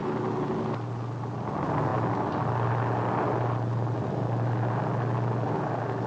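Steady drone of a B-29 bomber's four propeller engines in flight, a low hum that swells slightly about one and a half seconds in.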